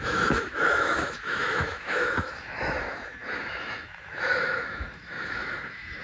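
A man breathing hard and fast, out of breath from climbing steep steps: quick, even breaths that grow fainter near the end.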